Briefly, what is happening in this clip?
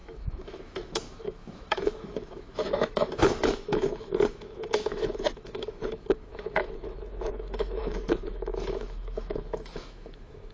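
Footsteps and handling knocks on a concrete floor: an irregular run of sharp clicks and knocks.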